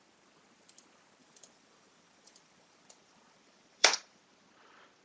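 Clicks from operating a computer while drafting: a few faint clicks, then one sharp click about four seconds in, otherwise almost quiet.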